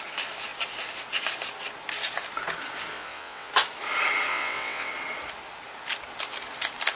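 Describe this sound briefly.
Trading cards being handled and slid against each other, with soft, scattered clicks and rustles.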